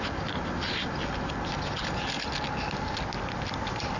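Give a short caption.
Small paper matchbox being handled: light clicks and rustles as the box is slid open and a wooden match is taken out.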